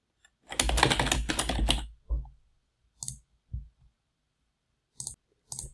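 Fast typing on a computer keyboard for about a second and a half, then a few single clicks spaced out over the next few seconds.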